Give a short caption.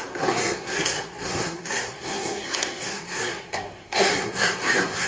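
A 1/8 inch round chainsaw file rasping back and forth on the metal trigger of a DK1 Death Klutch gopher trap held in a vise.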